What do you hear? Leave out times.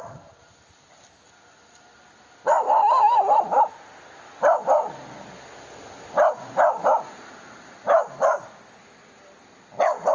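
Small black dog barking in sharp alarm barks, singly and in quick pairs, about a dozen in all.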